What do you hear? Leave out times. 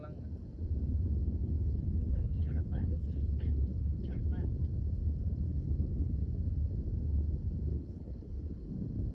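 Car cabin noise while driving slowly: a low rumble of engine and tyres heard from inside the car.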